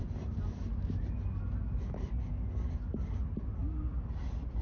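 Pencil sketching on paper over a clipboard, with light scratching strokes and two sharp taps a little past halfway.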